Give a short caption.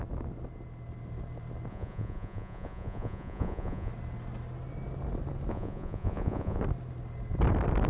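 Car driving on a road, heard from inside the car: a steady low engine hum and road noise.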